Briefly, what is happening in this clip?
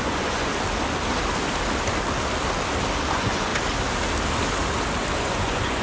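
Beas River rushing over a shallow rocky riffle around a drifting inflatable raft: a steady, even rush of water with no breaks.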